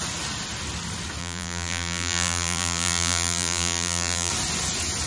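Thin dosa batter sizzling on a hot tava over a high flame, a steady hiss that swells a little about two seconds in.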